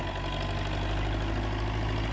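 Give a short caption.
Tractor's diesel engine running steadily while it slowly pulls a trolley heavily loaded with sugarcane.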